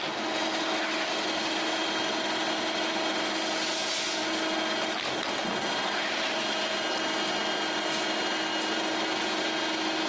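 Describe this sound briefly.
Plywood hot press machinery running steadily.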